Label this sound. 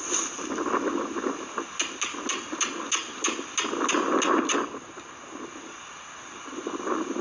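clicks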